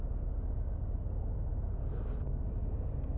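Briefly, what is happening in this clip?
Harley-Davidson Fat Bob's Milwaukee-Eight 107 V-twin idling at a stop, a steady, loud, low pulsing rumble.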